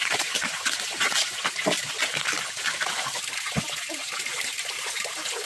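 Bamboo-shoot sheaths being torn and stripped off by hand: a quick run of crisp crackling tears and snaps, thinning out after about three seconds.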